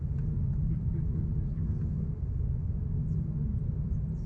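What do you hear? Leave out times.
Airbus A350-900 cabin noise while taxiing: a steady low rumble from the Rolls-Royce Trent XWB engines at taxi power and the rolling airframe, heard from inside the cabin.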